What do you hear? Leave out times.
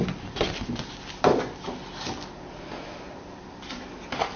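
Paper picture cards being handled and swapped: scattered rustles and light taps of card and paper.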